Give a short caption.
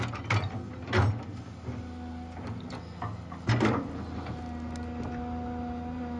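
Komatsu PC200-3 excavator's diesel engine running under load while the bucket digs into dry ground, with several sharp clanks and thumps from the bucket and its linkage.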